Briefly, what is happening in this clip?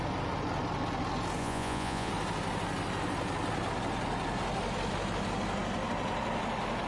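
Caterpillar 3408B V8 diesel marine propulsion engine idling steadily at about 600 rpm.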